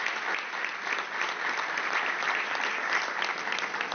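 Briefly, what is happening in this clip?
Audience applauding steadily, a dense run of hand claps.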